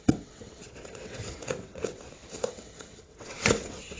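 Small cardboard box being opened by hand: the lid and paper flaps are lifted, with a sharp snap just after the start, scattered rustles and light scrapes, and a louder click near the end.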